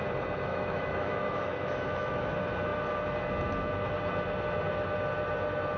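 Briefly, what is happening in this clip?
Birmingham 16" x 40" gap-bed engine lathe running under power: a steady gear whine of several tones over a low rumble.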